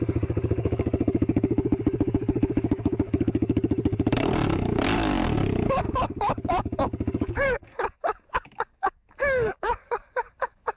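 Husqvarna motorcycle's single-cylinder engine running loud with a rapid, even exhaust beat, through an aftermarket silencer that has worked loose. A brief rush of noise rises over it about four and a half seconds in. About seven and a half seconds in, the steady running stops, leaving short irregular sounds.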